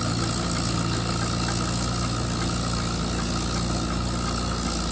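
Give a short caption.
Small vintage tractor engine running steadily at low speed as the tractor creeps along.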